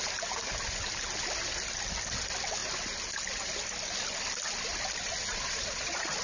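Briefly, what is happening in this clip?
Fast shallow stream water rushing and splashing around a landing net held down in the current to release a fish.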